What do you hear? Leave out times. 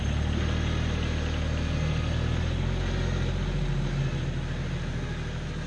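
Compact tractor engine working a front loader, its pitch rising and falling over and over as it revs up and drops back.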